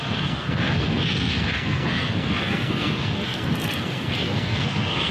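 Steam locomotive working hard up a grade, its exhaust beating in a steady rhythm of about two to three chuffs a second over a continuous low rumble.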